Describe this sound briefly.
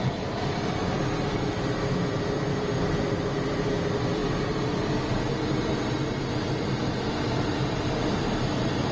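Cabin noise of a Piper M500's Pratt & Whitney PT6A-42A turboprop in flight.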